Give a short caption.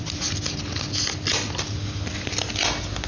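Adhesive tape being torn off in strips and pressed around bare toes.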